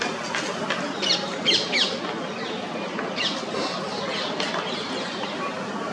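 Birds calling: several sharp, high chirps that fall quickly in pitch, bunched about one to two seconds in and again about three and a half seconds in, over a steady background hiss with a few faint clicks.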